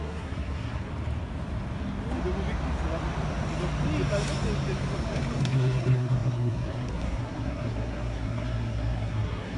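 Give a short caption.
Outdoor city ambience: road traffic running steadily with people's voices in the background.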